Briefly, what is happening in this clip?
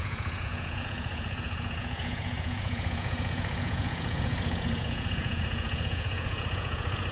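Engine of a Bungartz L5H single-axle walking tractor running steadily close by while it pulls a plough.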